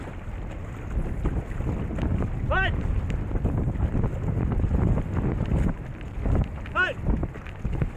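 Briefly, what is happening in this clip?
Racing canoe being paddled.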